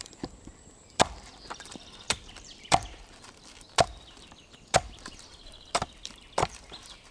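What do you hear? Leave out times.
Wood being chopped: a few sharp strikes.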